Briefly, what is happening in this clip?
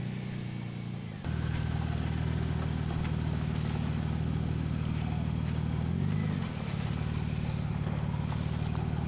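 Toyota FJ Cruiser's 4.0-litre V6 engine working at low speed as the truck crawls up a steep dirt rut, its note rising and growing louder as the throttle is fed.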